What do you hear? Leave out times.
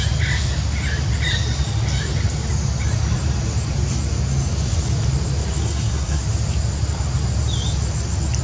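Outdoor ambience.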